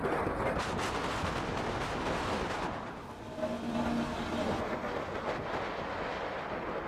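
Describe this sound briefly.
Wind rushing over the microphone of a Honda CB150R motorcycle at road speed.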